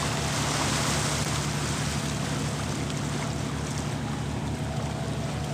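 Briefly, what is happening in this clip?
Sea water rushing and splashing along the hull of a schooner under way.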